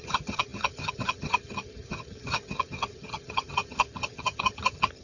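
Chef's knife chopping fresh dill on a glass cutting board: rapid, even knocks of the blade on the hard board, about five or six a second, stopping about four and a half seconds in.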